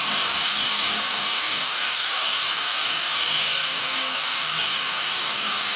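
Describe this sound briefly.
Vertical band sawmill blade sawing through a pine log on its carriage: a steady, high, noisy sawing sound over a faint motor hum. The tone shifts a few times as the cut goes on.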